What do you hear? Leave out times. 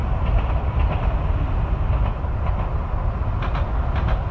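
Hankai Line streetcar running past on its rails: a steady low rumble with sharp wheel clicks over the track.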